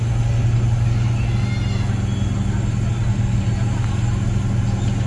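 Steady low drone of a RoRo passenger ferry's diesel engines as the ship approaches the pier to dock, with faint voices in the background.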